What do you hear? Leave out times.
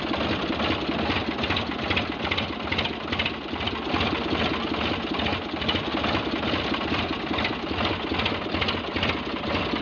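Sonalika DI 745 tractor's diesel engine running steadily with an even, rapid beat, while the freshly repaired gearbox is tried through the gears.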